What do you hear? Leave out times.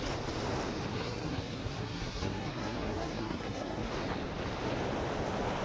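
Wind buffeting an onboard camera's microphone over water rushing and spraying past the hulls of a Hobie 16 catamaran sailing fast. Steady and loud throughout.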